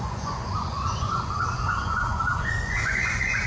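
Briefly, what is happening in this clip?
Birds chirping and calling throughout, short high chirps over a steady low rumble.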